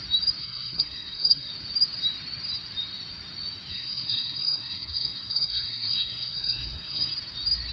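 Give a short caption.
Crickets chirping steadily at night in a dense, rapid, high-pitched pulsing chorus.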